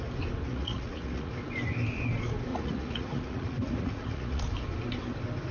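Close-miked chewing and wet mouth sounds of someone eating fried instant noodles and Spam, with small lip smacks and clicks over a low steady hum.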